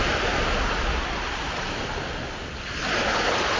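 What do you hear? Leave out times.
Small surf washing on the beach, with wind buffeting the microphone.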